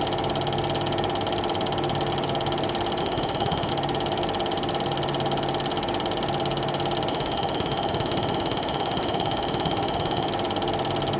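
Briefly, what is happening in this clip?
Standard 8mm cine projector running.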